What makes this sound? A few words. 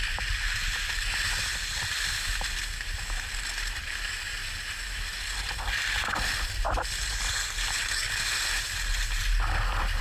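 skis on snow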